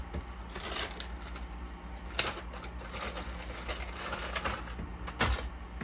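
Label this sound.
handling noise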